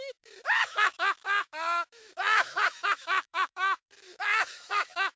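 A high-pitched voice giggling and babbling in rapid, short syllables whose pitch swoops up and down.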